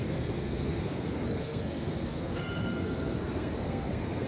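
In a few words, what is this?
ocean surf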